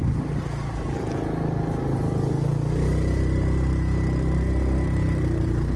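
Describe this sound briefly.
Motor vehicle engine running while being driven, its pitch shifting with the throttle.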